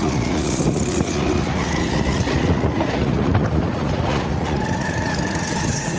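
Motorcycle engine running while the bike rides along, with steady road and wind rumble.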